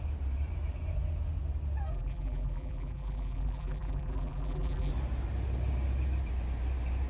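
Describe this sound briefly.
Semi truck's diesel engine and road noise heard inside the cab: a heavy, steady low rumble that grows gradually louder.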